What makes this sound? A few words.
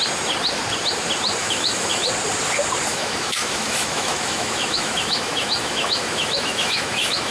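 bird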